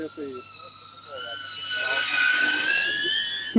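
DJI Avata FPV drone's ducted propellers whining, rising in pitch and getting louder as it throttles up about one and a half seconds in, then easing off near the end.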